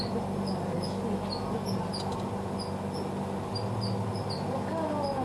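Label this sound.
chirping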